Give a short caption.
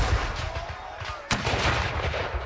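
Battle soundtrack of musket and cannon fire.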